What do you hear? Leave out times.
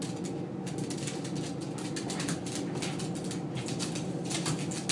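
Two small dogs play-fighting on a hardwood floor.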